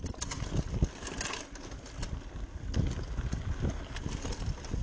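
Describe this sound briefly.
Giant Talon 3 29er hardtail mountain bike rattling and knocking as it rides fast over a rough dirt trail, tyres crunching over roots and stones, with a steady low rumble of wind on the bike-mounted microphone.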